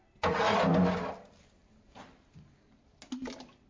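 A ladleful of yogurt poured into a cloth straining bag, splashing loudly for about a second and then fading. A few short knocks follow, as of the metal ladle about three seconds in.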